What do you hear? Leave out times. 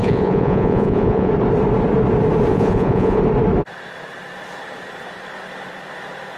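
Road and tyre noise inside a Tesla's cabin as the electric car drives along, a steady hum with no engine note.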